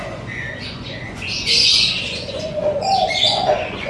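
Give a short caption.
Caged songbirds chirping and singing in quick high bursts.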